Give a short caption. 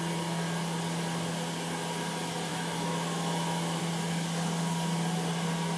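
A machine running steadily, a low hum with a whirring hiss like a blower or fan motor.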